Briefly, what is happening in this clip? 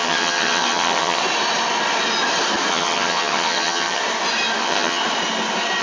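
Freight cars of a mixed manifest train rolling past at close range: a steady, loud noise of steel wheels running on the rails.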